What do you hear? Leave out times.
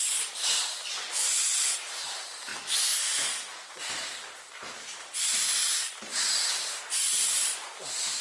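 Heavy, laboured breathing drawn in and out through the valves of an altitude training mask during a loaded stair climb.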